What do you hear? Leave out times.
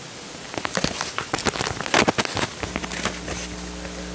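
Handling noise of a phone being moved about and covered.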